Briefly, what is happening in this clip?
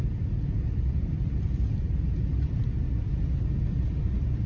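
Cabin sound of an Airbus A380-800 beginning its takeoff.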